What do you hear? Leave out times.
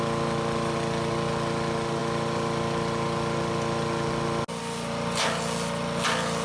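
SuperHandy mini wood chipper's 7 HP 212cc gas engine running steadily.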